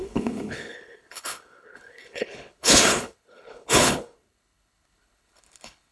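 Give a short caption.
Long flat hand file worked back and forth over a rifle stock, in rapid, even strokes.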